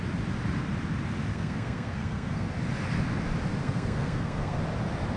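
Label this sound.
surf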